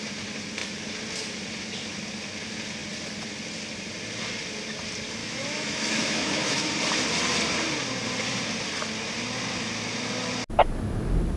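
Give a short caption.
Off-road SUV's engine working as the vehicle crawls over a rocky track.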